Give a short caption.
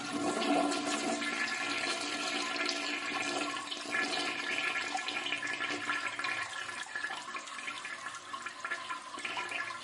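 Toilet flushing.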